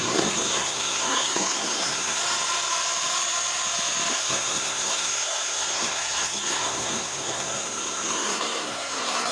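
Align T-Rex 550 electric radio-controlled helicopter flying low and close, its rotors chopping under a high, steady motor whine. About eight and a half seconds in, the whine and rotor tones drop in pitch as it comes down to land.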